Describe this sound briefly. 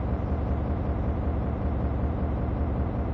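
A steady, low mechanical drone with a fine, even pulse, running unchanged throughout.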